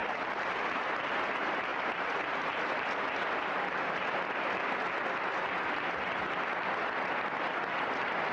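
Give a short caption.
A large crowd applauding, steady sustained clapping that keeps an even level throughout.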